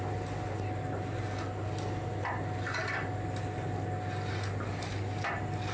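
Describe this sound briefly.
Stainless-steel push-down spinning hand whisk clattering and scraping against a glass bowl, with irregular clicks, as instant coffee, sugar and hot water are whipped into dalgona coffee foam. A steady hum runs underneath.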